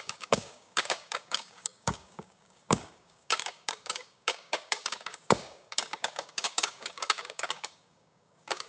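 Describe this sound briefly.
Rattling antlers clashed and ground together in rapid runs of sharp clicks and knocks.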